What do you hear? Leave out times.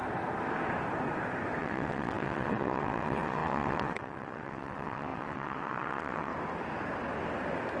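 Semi-truck diesel engines running amid steady traffic noise.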